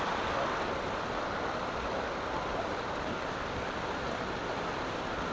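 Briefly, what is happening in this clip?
Heavy rain falling steadily.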